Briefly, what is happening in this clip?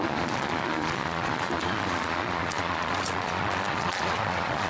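Steady outdoor city noise like distant traffic, with a low hum under it. A few sharp clicks stand out.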